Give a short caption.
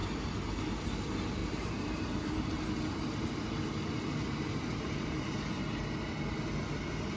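Bizon Z056 Super combine harvester's SW-400 six-cylinder diesel engine running steadily under load while the combine harvests wheat.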